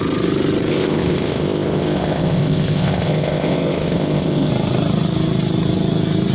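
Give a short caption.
A motor engine running steadily, with a continuous low hum, mixed with people's voices.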